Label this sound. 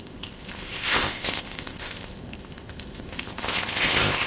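plastic bag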